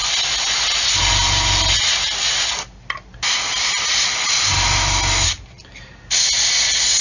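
Iwata airbrush with a 0.3 mm needle spraying thinned paint: a steady hiss of air and paint, broken twice by short pauses a few seconds apart.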